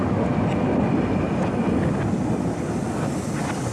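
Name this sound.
steam train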